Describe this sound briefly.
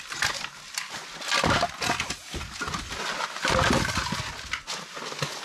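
Split firewood logs being stacked into a pile, knocking and clattering against each other in irregular strokes.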